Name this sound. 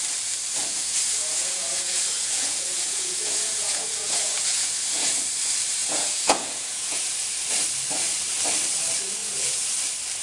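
frying food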